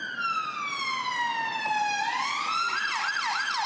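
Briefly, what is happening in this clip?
Police car siren.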